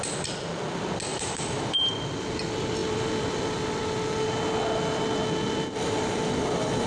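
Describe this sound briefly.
Small metal clicks and clinks as the parts of a greasy steel tie rod end are handled and turned: about eight in quick succession.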